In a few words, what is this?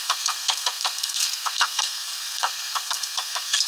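bird pecking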